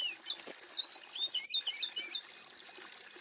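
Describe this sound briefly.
Birds chirping over a steady trickle of running water.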